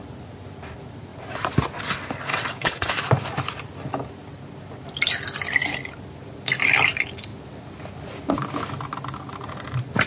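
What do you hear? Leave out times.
Kitchen handling sounds.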